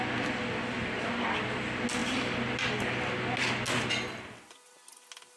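A few light clicks and taps from handling the opened phone and small tools on the work mat, over a steady low hiss that fades to near silence about four and a half seconds in.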